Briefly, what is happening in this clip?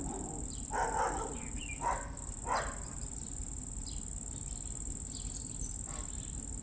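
A steady, high-pitched insect drone.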